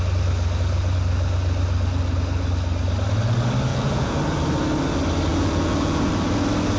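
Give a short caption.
Cigarette-style offshore powerboat's engines running at low speed with a steady low tone.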